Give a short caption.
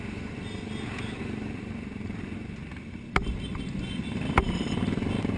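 A large pack of motorcycles riding together, their engines making a steady, continuous noise.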